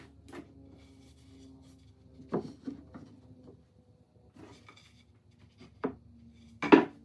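Wooden drawer fronts being handled and set against a cabinet: a handful of light wooden knocks and brief sliding rubs, with the loudest knock near the end as a panel meets the cabinet.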